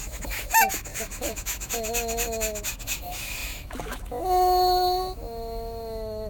wasserorchester, quietsch pumpen - wasserorchester, quietsch pumpen 02
H2Orchester des Mobilen Musik Museums - Instrument Quietsch Pumpen - temporärer Standort - VW Autostadt
weitere Informationen unter
vw autostadt